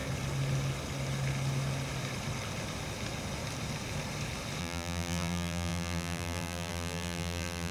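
Steady outdoor background hiss with a low, engine-like hum that fades after about two and a half seconds.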